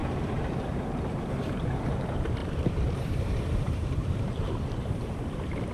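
Wind rumbling on the microphone, with small waves lapping against a paddle board.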